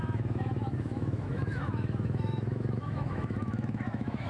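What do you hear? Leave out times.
Indistinct chatter of many people talking at once, over a loud steady low rumble.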